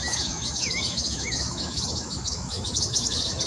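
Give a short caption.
Many small birds chirping and calling over a steady high-pitched insect drone.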